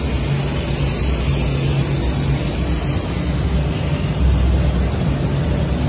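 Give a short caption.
Extrusion laminating machine running: a steady low hum under an even hiss.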